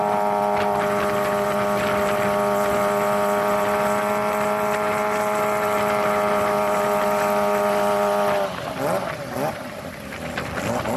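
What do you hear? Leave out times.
Sport motorcycle engines riding at a steady cruise: one engine holds a steady drone.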